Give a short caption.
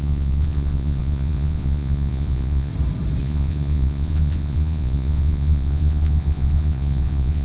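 Steady low rumble of a jet airliner heard from inside the cabin during the descent to land: engine and airflow noise through the window seat.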